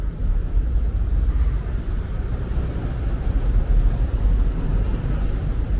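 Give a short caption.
City road traffic.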